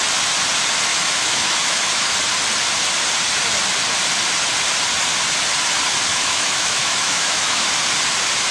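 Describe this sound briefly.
Waterfall: a steady rush of water falling down a rock face.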